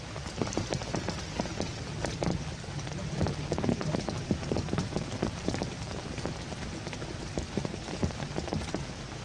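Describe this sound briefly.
Rain falling on forest foliage: a steady hiss with many small drops hitting leaves and branches.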